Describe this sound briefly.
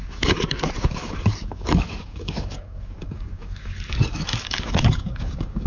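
A plastic food packet crinkling and rustling as it is handled and torn open, in irregular runs of sharp crackles.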